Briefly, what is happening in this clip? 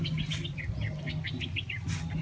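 Small birds chirping: a quick, irregular run of short, high chirps.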